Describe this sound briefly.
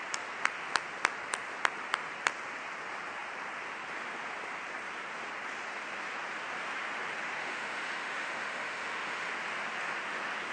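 Large audience applauding steadily.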